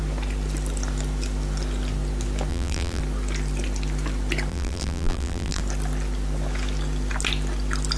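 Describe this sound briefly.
Two people eating fufu and pepper soup with their fingers: scattered soft chewing, lip smacks and small wet clicks as fingers dip into the soup and are licked, over a steady low hum.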